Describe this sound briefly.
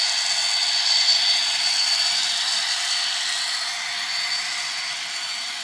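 Bachmann OO-gauge Class 57 model locomotive running under DCC sound, its small onboard speaker playing a recorded Class 57 diesel engine with a steady high whine and almost no low end.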